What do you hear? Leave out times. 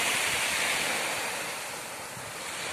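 Small waves washing onto the beach in slow surges, with wind buffeting the microphone.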